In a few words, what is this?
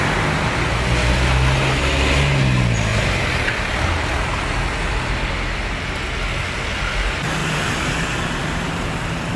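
truck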